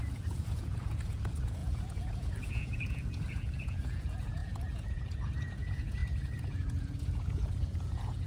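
Outdoor ambience: a steady low rumble with a few faint animal calls above it, a brief chatter about two and a half seconds in and a long thin whistle-like call in the middle.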